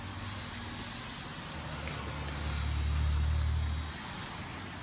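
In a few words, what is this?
car engine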